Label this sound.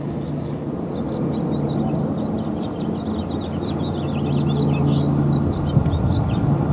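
diesel locomotive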